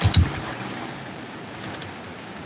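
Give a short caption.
Computer keyboard typing: a few faint, scattered keystrokes over a low steady hiss.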